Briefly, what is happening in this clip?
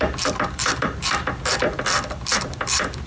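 Socket ratchet clicking in rapid runs of strokes as it loosens a bolt on a mini chopper's small engine cylinder head, with short pauses between runs.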